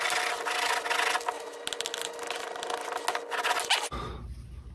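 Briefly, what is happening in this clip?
Steel broadhead edge, held in a KME sharpener clamp, drawn back and forth over a strop to polish it: a steady rubbing and scraping.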